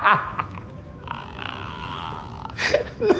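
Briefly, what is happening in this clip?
A man's strained fit of laughter in rapid bursts.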